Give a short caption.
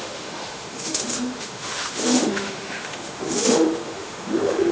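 A dove cooing in the forest.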